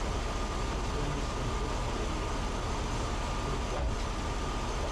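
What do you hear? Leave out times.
Truck engine idling steadily, with a faint steady whine over it.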